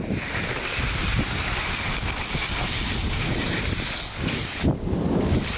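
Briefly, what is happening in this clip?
Wind buffeting the microphone as a skier moves downhill, mixed with the hiss and scrape of skis sliding over snow.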